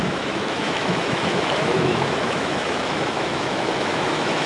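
Steady rushing and swishing of shallow floodwater churned up by a bicycle's wheels riding through it.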